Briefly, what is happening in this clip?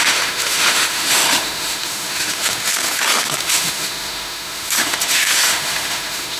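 Irregular dry rustling and crackling: short scattered crackles of something papery or brittle being crumpled or disturbed.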